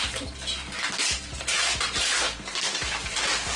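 Kraft-paper mailing envelope rustling and crinkling in a series of short, crisp bursts as a hand reaches inside and pulls a book out.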